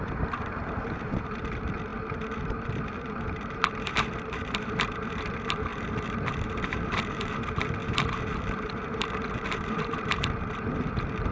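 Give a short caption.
A small engine running steadily, its hum holding one pitch, with wind rumbling on the microphone.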